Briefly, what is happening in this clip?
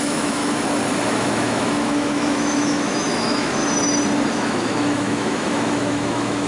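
Electric commuter train at a station platform, running with a steady hum and rumble.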